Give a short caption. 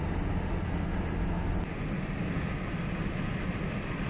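Car driving at road speed: steady engine and tyre noise.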